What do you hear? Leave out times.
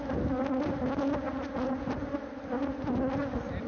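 Honeybees buzzing in numbers around an opened hive, stirred up as its frames are worked.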